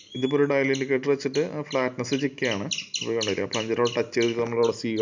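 A man speaking, with high chirping repeating faintly above the voice.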